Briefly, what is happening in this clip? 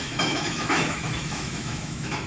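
Metal cooking utensil clattering and scraping in a pan over a gas range, with a steady hiss of frying underneath.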